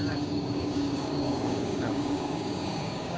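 A steady engine rush with a low hum that holds for about three seconds, under a man's brief speech.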